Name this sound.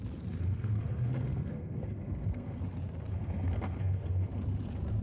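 boat engine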